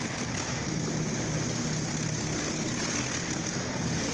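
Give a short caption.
Motorcycle engines running loud and steady as the bikes circle the wooden wall of a wall-of-death drum.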